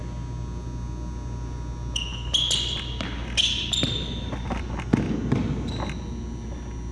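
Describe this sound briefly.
Sneakers squeaking and footfalls thudding on a gym floor during quick stutter steps and cuts: a string of short, sharp squeaks and a couple of heavier landings, over a steady electrical hum.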